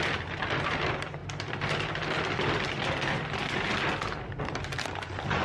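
Plastic shopping bag crinkling and rustling in dense, irregular crackles as a cardboard box is pulled out of it.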